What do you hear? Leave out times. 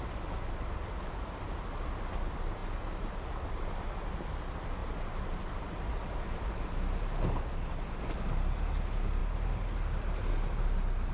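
An off-road 4x4's engine running under a steady rushing, splashing-like noise.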